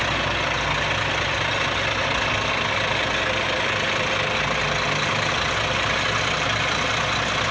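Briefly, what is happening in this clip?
Diesel engine of a Renault Premium tractor unit running steadily at low revs as the truck creeps forward, towing a bulk tanker trailer.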